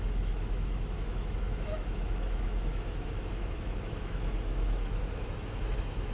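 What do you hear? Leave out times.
Semi-truck diesel engine idling, a steady low rumble heard from inside the cab, with a few short sharp high sounds scattered through it.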